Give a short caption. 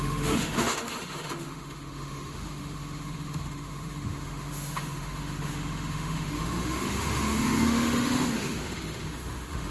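Iveco side-loader garbage truck's diesel engine idling and revving up in swells as it works the kerbside bins.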